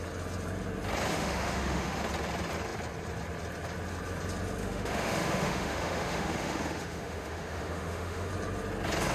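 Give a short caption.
Junkkari HJ500 tractor-driven wood chipper working under load, with the Valtra T190 tractor engine running steadily.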